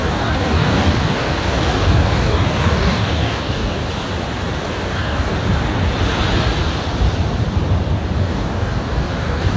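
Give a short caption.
Ocean surf breaking and washing up a sandy beach, a steady rush of noise with a heavy low rumble from wind on the microphone.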